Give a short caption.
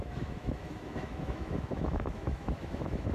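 MEMU electric local train in motion, heard from inside the coach: a rumble of wheels on the track with many small clacks, and a few high steady whines.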